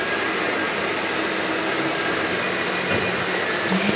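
Steady hiss with a faint low hum from running aquarium equipment.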